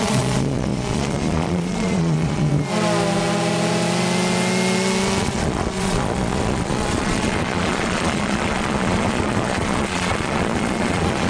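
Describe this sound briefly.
DJI Phantom 2 quadcopter's motors and propellers buzzing steadily.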